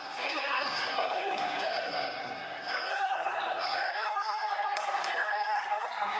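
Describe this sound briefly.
Basketball bouncing on a wooden gym floor during play, with players' and spectators' voices calling out, echoing in a large sports hall.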